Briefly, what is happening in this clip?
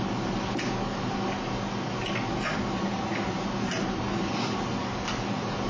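Steady low hum with a few faint, scattered clicks and taps, from hands handling a plug-in charger at a wall outlet.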